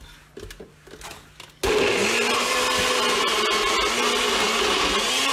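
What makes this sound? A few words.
blender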